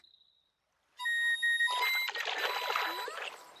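A few short, high ocarina notes start about a second in, then about a second and a half of splashing water as fish gather in the stream.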